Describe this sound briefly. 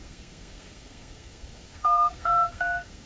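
Touch-tone (DTMF) key beeps from an HTC Wildfire S phone's dialer as the digits 1 through 9 are tapped in.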